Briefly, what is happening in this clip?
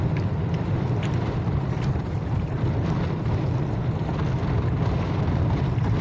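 Wind buffeting the microphone and choppy sea washing around an outrigger fishing boat, with a steady low hum underneath and a few faint ticks.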